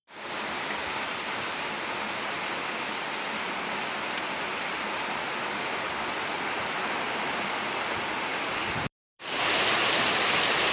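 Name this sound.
rain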